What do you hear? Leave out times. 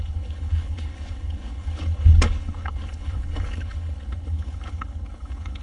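Rustling and knocking of dead wood and bark slabs handled and set down on soft forest earth and moss.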